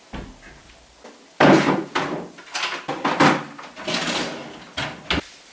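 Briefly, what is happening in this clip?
Kitchen cupboard doors opening and shutting.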